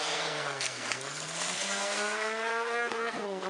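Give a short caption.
Citroën DS3 rally car's engine revving hard on a rally stage. Its pitch climbs and drops several times as it shifts and brakes for the bends, with a few quick sharp dips.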